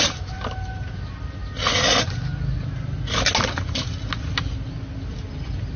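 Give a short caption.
Knife cutting and shaving a green bamboo pole: scattered sharp clicks and short scraping strokes at irregular intervals.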